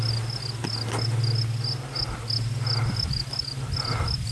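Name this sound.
insect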